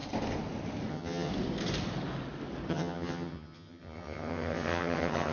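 Hot Wheels die-cast monster trucks rolling fast down an orange plastic track: a continuous rattling rumble with sharp clacks and knocks. The rumble dips about three and a half seconds in, picks up again and cuts off sharply at the end.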